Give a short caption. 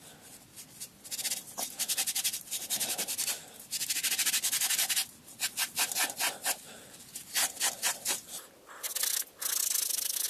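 Cloth and bare hands rubbing over the painted steel shell of an M40/M42 helmet in runs of quick back-and-forth strokes with short pauses, wearing down the fresh paint to age it. Two sharp knocks come in the later part, from the helmet being handled.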